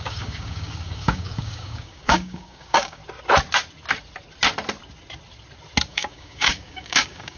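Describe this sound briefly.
A knife blade chopping and tapping into an upright bamboo pole.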